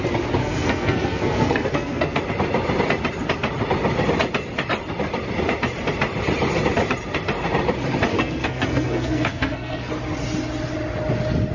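Metrorail electric multiple-unit commuter train passing at close range. Its wheels click over the rail joints in a long run of clacks above the steady running noise. The sound cuts off suddenly near the end.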